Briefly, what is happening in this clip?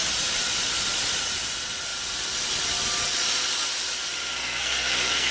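Band sawmill blade cutting through a very large log: a steady, high rushing noise of the blade in the wood that swells and eases slightly, over the low steady drone of the mill's motor.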